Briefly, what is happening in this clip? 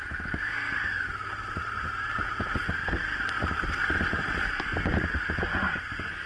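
Honda Transalp 600V's V-twin engine running as the motorcycle rides over a rough gravel and mud track, with a wavering high whine and frequent knocks from the bumps over low wind rumble on the microphone.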